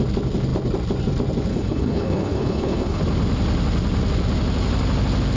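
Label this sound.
aircraft engine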